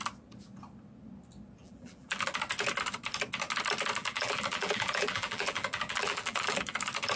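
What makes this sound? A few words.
mechanical keyboard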